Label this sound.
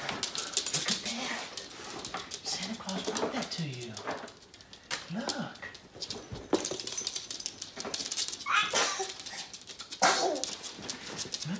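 dog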